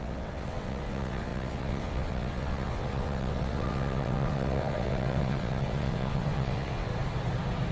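Diesel-electric freight locomotive approaching, its engine rumble low and steady and slowly growing louder as it nears.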